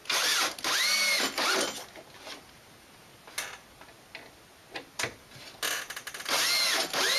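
Cordless drill driving wood screws through a plywood shelf into 2x4 framing, in two runs about five seconds apart with a short blip near the end. In each run the motor's whine rises in pitch, then drops as the screw bites and seats. Light clicks and knocks of handling come in between.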